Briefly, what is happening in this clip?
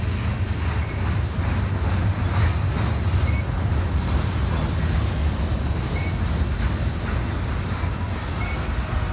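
Freight cars of a passing freight train rolling by close at hand: a steady low rumble of steel wheels on the rails, with wheels clicking over the rail joints.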